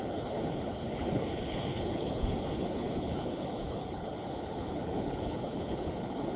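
Ocean surf washing over and around a rock ledge, a steady rush of sea water, with wind on the microphone.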